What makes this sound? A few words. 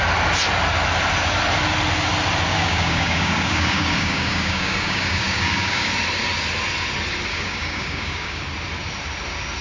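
vehicle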